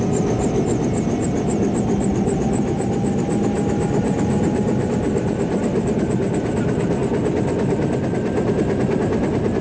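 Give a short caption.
Helicopter running on the ground with its rotor turning: a fast, steady rotor chop over the turbine's noise.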